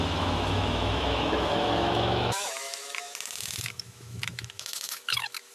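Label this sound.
power drill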